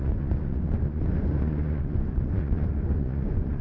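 Steady low rumble of jet airliner engines, mixed with wind buffeting the microphone.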